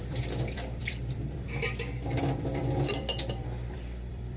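Water splashing into a kitchen sink, with dripping and a few light knocks, dying away near the end.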